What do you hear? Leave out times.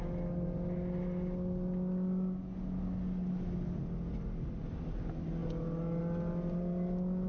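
Honda S2000's four-cylinder engine heard from inside the cabin under hard track driving, its pitch climbing slowly as it pulls through the gears.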